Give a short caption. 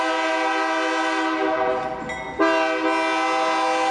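Diesel freight locomotive sounding its multi-note air horn in long blasts for a road grade crossing.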